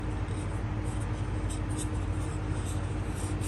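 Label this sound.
makeup compact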